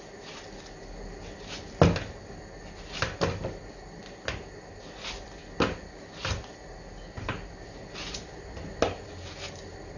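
Kitchen knife slicing a peeled plantain held in the hand, with irregular soft knocks and clicks, about ten in all, as the knife cuts through and the slices drop into a plastic bowl; the loudest comes a little after one and a half seconds in.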